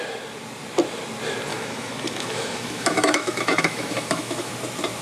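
Hand tools on steel: one sharp metallic clink about a second in, then a quick run of clicks and clinks about three seconds in, from a socket wrench being worked on the clamping fixture that seats the magnets on a Ford Model T flywheel.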